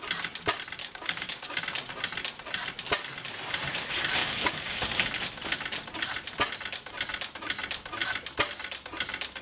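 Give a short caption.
1911 Tangye AA 'Benzoline' single-cylinder stationary petrol engine running on its original magneto ignition, with a rapid, steady mechanical clatter.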